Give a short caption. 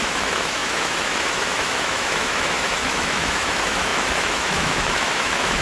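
Heavy rain falling steadily, a dense even hiss.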